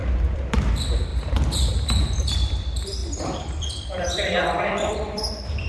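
Basketball bouncing on a hardwood gym floor during play, with sneakers squeaking in short high-pitched chirps. Players' voices come in and out in the echoing hall, strongest past the middle.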